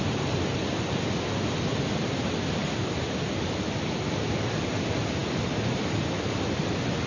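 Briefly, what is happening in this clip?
Waterfall: water pouring down a rock face and over boulders, a steady, unbroken rush.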